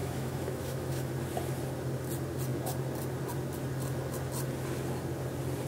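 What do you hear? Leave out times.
Double-edge safety razor scraping through lathered stubble in short, quick strokes.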